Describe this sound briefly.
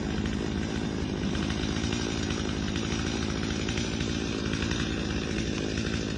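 Stihl MS250 two-stroke chainsaw running steadily.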